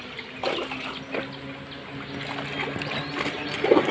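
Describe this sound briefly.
Water sloshing and splashing as a seine net is hauled through shallow pond water, with a few sharp splashes.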